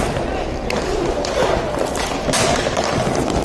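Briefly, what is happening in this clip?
Inline hockey play: the plastic puck and sticks give frequent sharp clacks and thuds.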